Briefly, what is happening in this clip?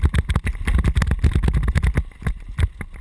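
Mountain bike riding over a rocky dirt trail: tyres crunching on loose stones with a dense rattle and clatter of the bike over a low wind rumble.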